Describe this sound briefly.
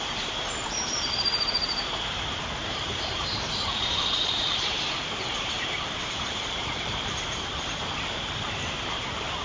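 Forest ambience at night.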